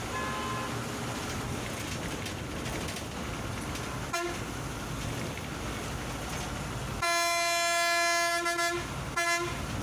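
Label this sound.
vehicle horn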